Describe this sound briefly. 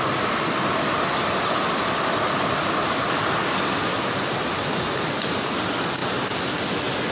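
Steady rushing of flowing stream water, a constant even noise.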